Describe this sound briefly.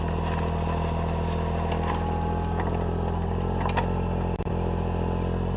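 Takeuchi TB014 mini digger's diesel engine running steadily under load while its hydraulics work the arm and bucket.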